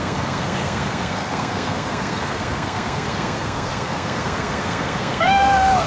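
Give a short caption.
Outdoor park ambience: a steady hiss of background noise with faint bird chirps.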